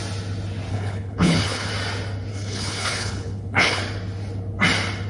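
A man's forceful exhalations of exertion during dumbbell reps: three hard breaths, about 1.1, 3.5 and 4.5 seconds in, each starting sharply and fading within about half a second.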